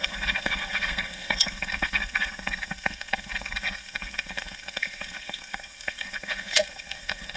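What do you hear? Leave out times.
Rattling and ticking of an action camera in its mount on a moving mountain bike, jolted by the dirt trail.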